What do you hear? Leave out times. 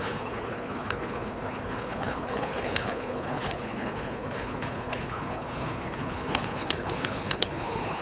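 Steady indoor room noise with a faint ventilation-like hum, broken by a few small scattered clicks and rustles of handling and movement.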